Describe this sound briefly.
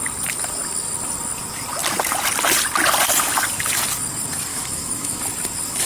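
Steady high-pitched insect chirring, with scattered rustles and light knocks, the sharpest a little before the two-thirds mark.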